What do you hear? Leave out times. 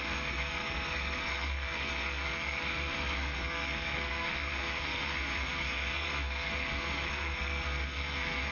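Weight-shift microlight trike's engine and propeller running steadily in cruising flight, under a steady rush of air.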